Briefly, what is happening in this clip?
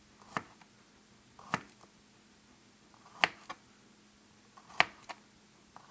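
Kitchen knife slicing garlic cloves on a plastic cutting board.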